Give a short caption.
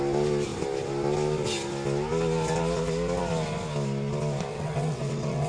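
Backpack brush cutter engine running under load as it cuts weeds and grass, its pitch rising and falling over and over as the throttle is worked.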